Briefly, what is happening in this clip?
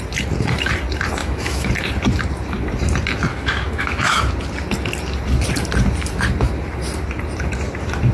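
Two French bulldogs gnawing on deer antler chews: an irregular run of teeth scraping and crunching on hard antler.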